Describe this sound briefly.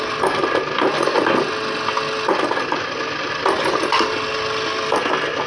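Small battery-powered motor and gears of a motorised peek-a-boo cat toy running inside its plastic dome, with sharp clicks and taps as a cat paws at the holes.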